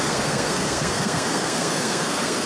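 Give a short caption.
Steady rush of running water, unbroken throughout, with a few short bird chirps over it.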